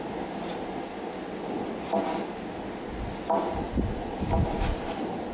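Cleaver cutting through tomatoes onto a wooden cutting board: about five sharp knocks, unevenly spaced, starting about one and a half seconds in.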